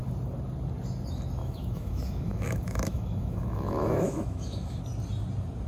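Outdoor background with a steady low rumble, two brief crackles about halfway through, and a soft breathy sound about four seconds in.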